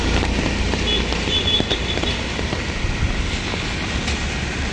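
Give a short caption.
Heavy rain falling steadily, with vehicles passing on the flooded road and tyres hissing through the water.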